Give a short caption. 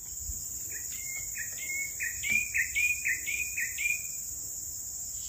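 A steady, high insect drone runs throughout.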